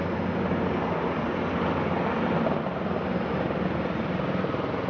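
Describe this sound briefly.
Low-flying helicopters: loud, steady rotor and engine noise with a fast flutter.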